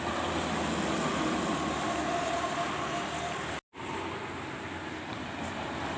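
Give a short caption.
Highway traffic noise as an intercity coach and other vehicles approach and pass on the road.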